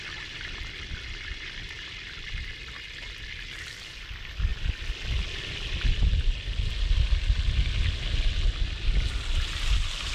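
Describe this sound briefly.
Small mullet frying in hot oil in a plow-disc pan over a wood fire.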